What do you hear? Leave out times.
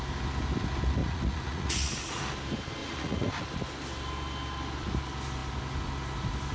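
Engine of the heavy machine moving a large boxed oak tree, running at a steady low drone.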